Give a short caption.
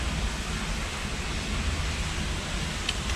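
Steady low rumble and hiss of the ambience inside an iron-pipe storm-water tunnel.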